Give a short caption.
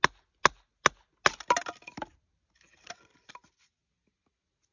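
Knife batoned through a stick of wood.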